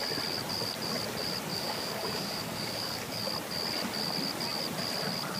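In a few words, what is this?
insect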